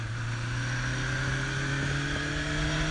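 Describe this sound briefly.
Kawasaki Zephyr's air-cooled inline-four engine running under way.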